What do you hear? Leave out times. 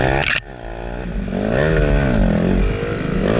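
Dirt bike engine heard from the rider's own bike, revving up and down repeatedly as the throttle is worked over rough trail, with a few sudden brief drops off the throttle.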